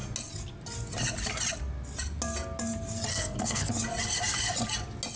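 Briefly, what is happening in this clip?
Wire whisk stirring okonomiyaki batter in a stainless steel bowl, beating flour into the liquid with scraping strokes and now and then a clink of the wires against the metal.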